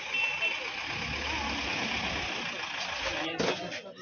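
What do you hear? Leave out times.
Steady noise of a running motor vehicle engine.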